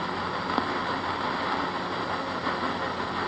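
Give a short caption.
Sony ICF-M260 portable radio on AM 1242 kHz giving a steady hiss of static, the station barely coming through. Reception is weak because, after the power cut, the broadcaster switched its AM transmission to a distant Tokyo transmitter.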